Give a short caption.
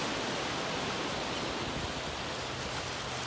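Small ocean waves breaking and washing up a beach.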